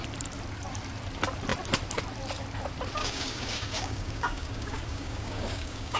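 Light clicks and taps of hands handling food on a wooden table, with a brief rustle about three seconds in and a few short, faint high chirps, over a steady low hum.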